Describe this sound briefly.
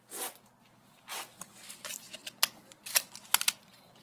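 A knife cutting and scraping into a small loudspeaker's cone while the speaker is handled: short scraping rustles and several sharp clicks.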